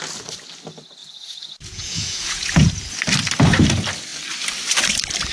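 Hollow thumps and knocks from a gear-laden canoe being handled at the shoreline, the heaviest coming a little under three seconds in and again near four seconds, with smaller clicks and rustling around them. A faint high pulsing trill comes first.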